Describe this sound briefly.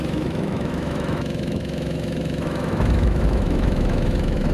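Boat engine running steadily.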